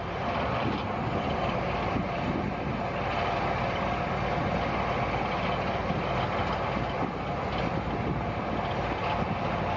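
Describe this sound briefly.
Volvo motor grader's diesel engine running steadily as the machine moves slowly across snow-covered ground.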